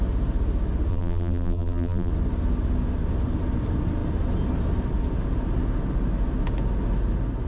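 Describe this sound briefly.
Steady low rumble of a car driving at road speed, tyre and engine noise.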